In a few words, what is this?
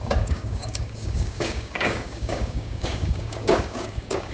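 hammer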